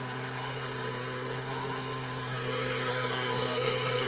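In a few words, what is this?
outboard motor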